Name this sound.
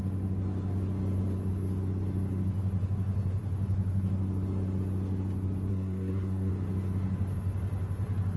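boat engine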